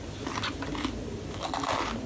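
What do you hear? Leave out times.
A person chewing a mouthful of salad with lettuce and chicken nugget pieces: faint crunches at irregular intervals.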